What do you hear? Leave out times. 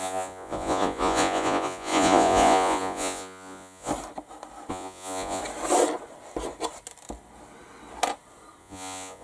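Plastic model-kit parts and sprues clicking, knocking and scraping as a hand rummages through a box of parts.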